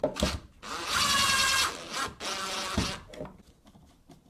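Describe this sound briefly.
A screwdriver driving the mounting screws of an electrical receptacle into its box. A few clicks come first.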